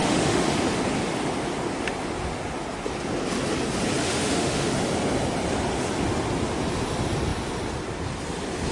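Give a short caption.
Wind rushing over the microphone together with the wash of sea water at the shore, a steady noise that swells and eases in gusts.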